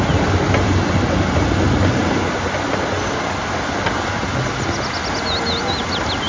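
Large crawler bulldozer running under load as it pushes dirt with its blade: a steady, dense diesel engine and machine noise.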